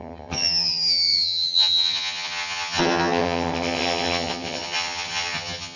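Consumer fireworks going off: a short falling whistle about half a second in, a sharp bang about three seconds in, then continuous crackling and hissing of a spark fountain.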